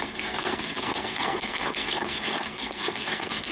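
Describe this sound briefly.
A stack of British polymer banknotes being counted through by hand: a quick run of crisp crinkles and flicks.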